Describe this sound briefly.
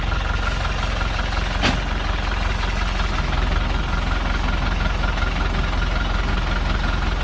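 Diesel engine of a cargo truck working under load as it crawls up a steep dirt slope, helped by a cable pulling from ahead.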